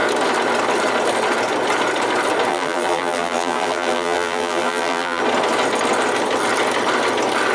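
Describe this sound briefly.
Metal lathe running while a twist drill held in the tailstock chuck bores into a spinning 1-inch (25 mm) steel rod. It makes a steady motor-and-gear whir mixed with the noise of the cut, boring out the rod to make a cross tube.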